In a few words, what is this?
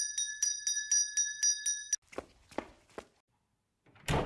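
school bell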